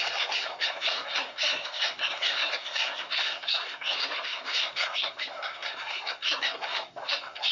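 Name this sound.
chukar partridge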